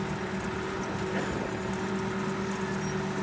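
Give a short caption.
Mahindra 4500 tractor's diesel engine running loud and steady, pulling a hay rake across the field.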